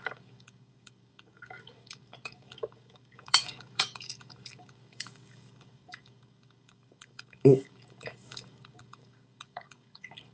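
Person chewing a wad of mint chewing tobacco: faint, scattered wet clicks and squishes of the mouth and lips, with one louder noise about seven and a half seconds in. A steady low hum runs underneath.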